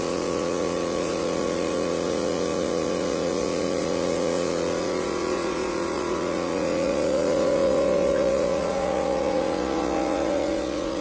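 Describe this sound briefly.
Compressed-air spray gun hissing as it sprays a coat of finish, over the steady hum of the air compressor. The hiss swells in a couple of stretches as the trigger is pulled harder.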